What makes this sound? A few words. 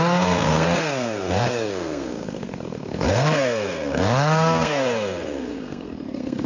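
chainsaw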